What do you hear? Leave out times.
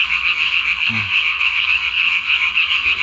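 Japanese tree frogs calling: a steady chorus of rapid, pulsed calls that goes on without a break.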